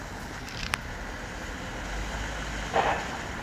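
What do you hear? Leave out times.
Steady low rumble of distant road traffic.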